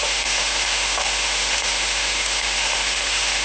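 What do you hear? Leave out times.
Thin strips of turkey breast sizzling steadily in hot oil in an electric frying pan on its highest setting, with a few light scrapes and taps of a utensil stirring them.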